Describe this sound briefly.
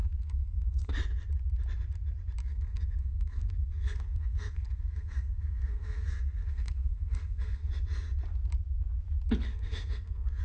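A person panting heavily, with scattered knocks and scuffs, over a steady low rumble.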